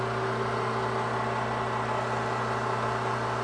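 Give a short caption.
Bridgeport milling machine running with a steady hum as its cutter plunges into the plastic hub of a Scotch-Brite deburring wheel, opening the 1-inch bore out toward 1.25 inches.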